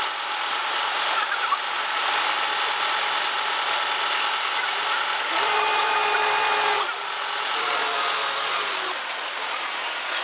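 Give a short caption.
Heavy machinery engines running steadily, with a faint whine in the noise; the sound changes abruptly several times between shots.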